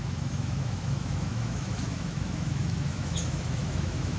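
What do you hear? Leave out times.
Steady low outdoor rumble.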